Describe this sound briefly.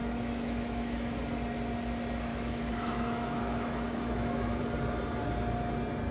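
Steady hum of a Kone elevator car's cab ventilation fan, heard through the open car doors.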